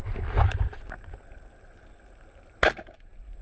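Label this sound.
speargun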